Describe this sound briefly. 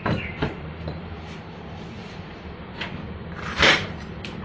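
A kitchen knife knocking against a cutting board as fruit is sliced.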